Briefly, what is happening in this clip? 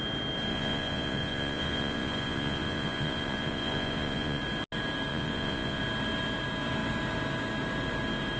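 Helicopter in flight heard from inside the cabin: a steady engine and rotor noise with a constant high whine.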